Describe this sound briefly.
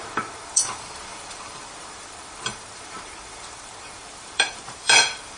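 Steel knife and fork clinking and scraping against a ceramic plate while cutting roast goose meat: a handful of scattered sharp clinks.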